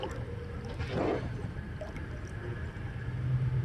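Distant tractor engine running with a low, steady drone that grows louder about three and a half seconds in as it tows a pickup truck out of the mud. There is a brief noise about a second in.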